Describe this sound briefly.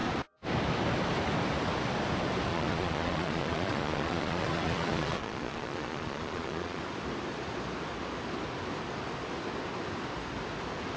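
Rushing water of a small mountain creek and its waterfall: a steady, even rush.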